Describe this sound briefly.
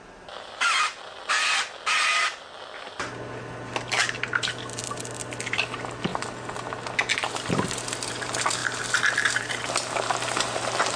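Kitchen work: dishes, bowls and utensils clinking and knocking in quick, irregular strokes.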